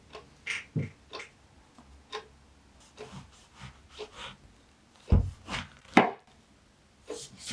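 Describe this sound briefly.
Kitchen prep sounds.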